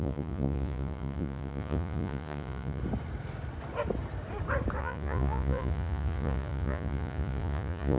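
Dogs barking several times over the steady running of a motorbike and wind noise on the microphone, with a short rising whistle near the end.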